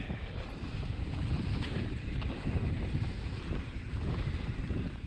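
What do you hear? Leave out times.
Wind buffeting the microphone of a mountain bike riding fast downhill, a steady low rumble mixed with tyre noise on the dirt trail. A few short clicks and knocks come from the bike.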